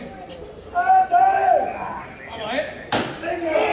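Men's voices calling out, then a single sharp bang from the costaleros' wooden rehearsal float about three seconds in, followed by more voices.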